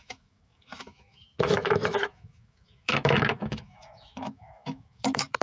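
Clicks and crackles of a thin clear plastic bottle being handled and turned in the hands, in three short bursts.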